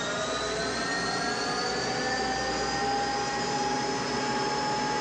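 Monarch 10EE lathe's spindle and drive spinning up toward its 4,000 RPM top speed: a machine whine that rises in pitch, then levels off and runs steady about three seconds in.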